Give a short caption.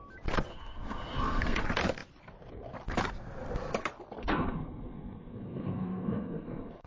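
Skateboard rolling on concrete, with many sharp pops and clacks from tail snaps, board flips and landings.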